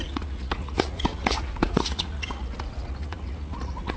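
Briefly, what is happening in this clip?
Tennis rally on an outdoor hard court.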